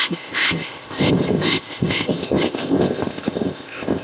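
White-backed vultures calling as they squabble at a giraffe carcass: a run of irregular calls, several close together.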